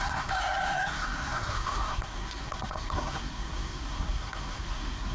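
Silkie cockerel crowing once: a single call of about two seconds that holds its pitch and then drops at the end. A quick run of sharp clicks follows.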